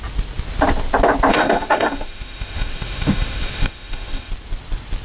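A wet paintbrush being knocked rapidly against a brush-cleaning container to shake off excess odorless paint thinner: a quick run of dull knocks, with a few sharper clicks in the first half.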